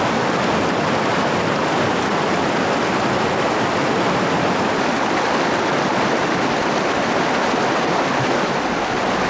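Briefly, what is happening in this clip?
Shallow stream running over stones: a steady rush of flowing water.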